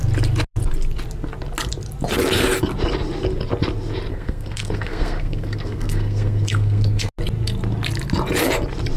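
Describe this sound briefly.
Close-miked chewing and mouth smacks of a person eating fatty mutton curry with rice, mixed with wet squelches of fingers kneading rice into the oily curry.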